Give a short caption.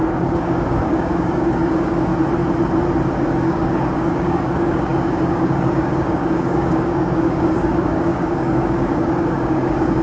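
Boeing 737 passenger cabin in flight: a steady drone of engine and airflow noise with a constant low hum.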